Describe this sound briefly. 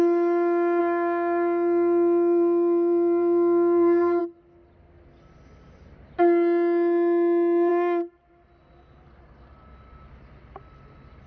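Conch shell trumpet blown in two steady blasts, each on one held note, starting abruptly.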